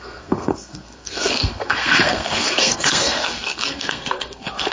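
Scattered light clicks and scrapes of a diecast toy monster truck being handled and moved about on a hard counter, with soft rustling; the clicks come thicker in the second half.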